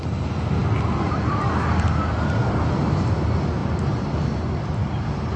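Steady low rumble and hiss of outdoor background noise, with some wind on the microphone.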